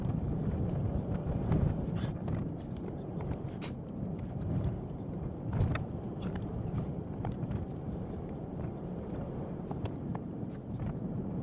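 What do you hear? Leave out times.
Car driving on a winding mountain road: a steady low rumble of engine and tyres.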